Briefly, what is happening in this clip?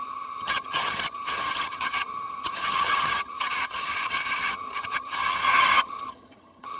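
Parting tool cutting into a spinning sycamore log on a wood lathe, flattening its curved end: a scraping cut that comes in uneven surges.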